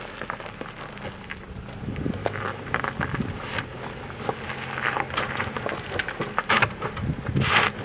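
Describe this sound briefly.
2024 Subaru Crosstrek creeping slowly over a rocky dirt trail: its Falken tyres crunch and crackle over gravel and stones above the low, steady hum of its boxer four-cylinder engine.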